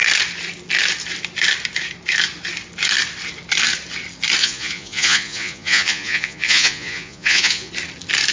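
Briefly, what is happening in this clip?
Pepper grinder being twisted by hand, cracking black peppercorns.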